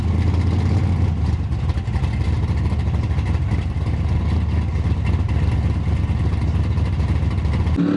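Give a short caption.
Supercharged 1957 Chevrolet's engine running.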